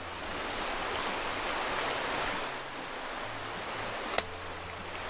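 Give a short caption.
River water rushing over rocks in rapids: a loud, steady hiss.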